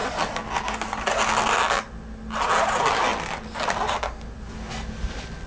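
Latex twisting balloons (260s) rubbing and crackling under the hands as the finished balloon sculpture is handled, in two stretches: about two seconds, then about one second.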